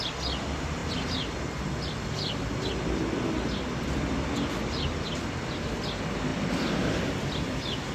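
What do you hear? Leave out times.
City street ambience: a steady low traffic rumble.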